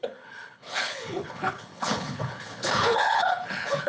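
A heavy person shifting their weight on a bed, with rustling, a thump about three seconds in, and short gasps and grunts from the people on it.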